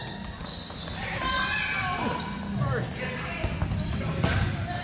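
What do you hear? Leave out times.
Rubber dodgeballs being thrown and bouncing off the floor, walls and players, with repeated thuds, while players shout and call out over each other in a reverberant gym hall.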